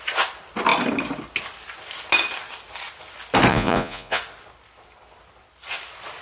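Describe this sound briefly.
Metal hand tools and bolts clinking and clattering as they are picked up and handled.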